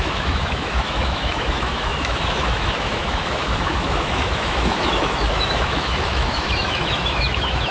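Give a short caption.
Fast-flowing river water rushing past the bank in a steady wash, with a low wind rumble on the microphone.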